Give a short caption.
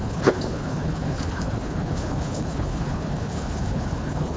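Steady low background rumble.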